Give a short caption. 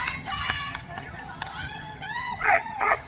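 Bouvier des Flandres barking repeatedly while running an agility course.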